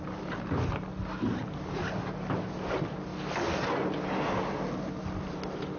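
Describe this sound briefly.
Small boat's motor idling with a steady low hum.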